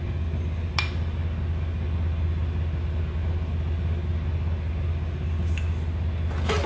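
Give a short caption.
Small clicks and knocks of a glass perfume bottle and its metal cap being handled.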